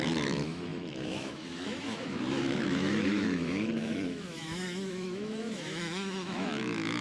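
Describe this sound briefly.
Several motocross bikes revving hard as they take a jump, with engine pitch climbing and dropping as the riders open and close the throttle and overlapping engines passing one after another.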